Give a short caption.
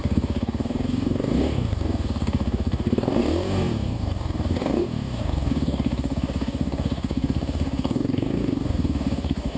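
Dirt bike engine running at low revs with short blips of throttle while crawling over creek rocks.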